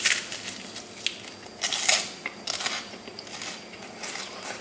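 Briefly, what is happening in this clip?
Crunching bites and chewing of a crisp beer-battered, deep-fried seafood-mushroom 'fish' fillet.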